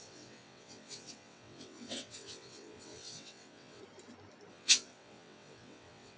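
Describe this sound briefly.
Hard plastic parts of a Bakugan Geoforge Dragonoid combiner toy clicking as they are pulled off and snapped back on, with faint handling.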